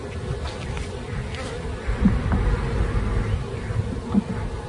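Honey bees buzzing in flight around an open hive box, with a couple of brief louder buzzes as single bees pass close.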